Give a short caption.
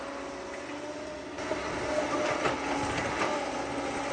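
Caterpillar M315 wheeled excavator at work: its diesel engine runs steadily under load with a whine that drifts up and down in pitch as the hydraulics move the boom and bucket. Scattered sharp clanks come from the bucket and linkage as it digs soil.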